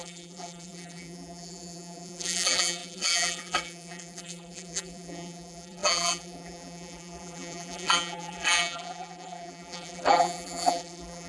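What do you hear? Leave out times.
Irregular clinks and knocks of a small dish and utensils against a stainless steel mixing bowl, about eight in all, as seasonings are tipped in. A faint steady hum runs underneath.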